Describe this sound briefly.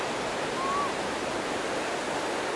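Gentle surf: small waves breaking and washing up a sandy beach in a steady hiss. Over it come a few faint, brief high sounds that rise and fall in pitch.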